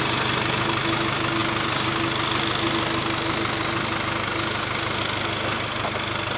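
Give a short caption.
John Deere 482C forklift's diesel engine running steadily at idle.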